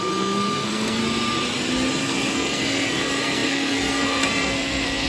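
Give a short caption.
Robot vacuum cleaners running on medium suction, a steady motor-and-airflow hum.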